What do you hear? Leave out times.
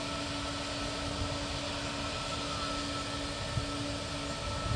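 Japan Airlines Boeing 777's twin jet engines running at taxi power as the airliner taxis onto the runway: a steady whine with a low hum, with irregular low rumbles underneath.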